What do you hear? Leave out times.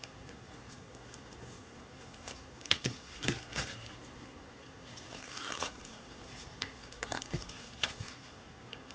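Hand-handling noises from working on a jute craft figure: scattered light clicks and taps.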